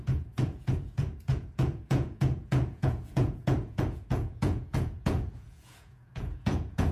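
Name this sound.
hammer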